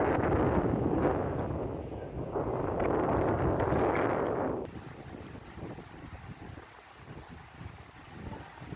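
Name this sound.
storm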